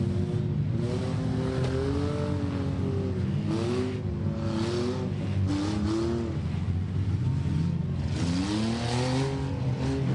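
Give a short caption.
Several demolition derby cars' engines revving up and down over and over, overlapping, above a steady low engine drone. Repeated sharp crashes of the cars ramming each other are heard throughout.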